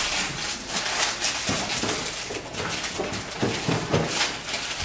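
Irregular rustling and light knocks, like things being handled and moved about.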